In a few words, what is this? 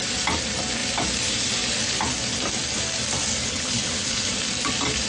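frying pan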